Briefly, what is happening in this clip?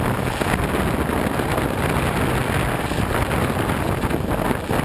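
Electric motors and propellers of an RC quadcopter, heard from its own onboard camera: a loud, steady whir mixed with a rushing noise.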